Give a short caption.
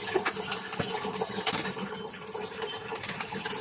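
Wooden rolling pin rolling out paratha dough on a wooden board, faint and rustling, with three sharp knocks spread through it.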